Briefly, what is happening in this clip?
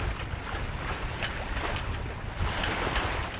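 Wind buffeting the microphone over the rush of water along a sailboat's hull as it sails through choppy water, with repeated brief splashes as the bow meets small waves.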